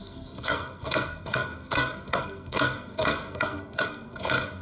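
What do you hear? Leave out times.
Steel cleaver chopping a red onion on a wooden board.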